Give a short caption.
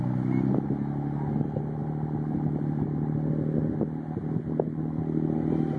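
Motorboat engine running steadily under load while towing a boat stuck on a sandbar, with a few knocks.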